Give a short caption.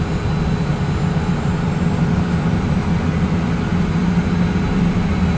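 Cessna Citation M2's twin turbofan engines running just after start.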